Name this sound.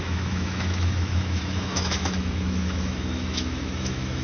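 truck engine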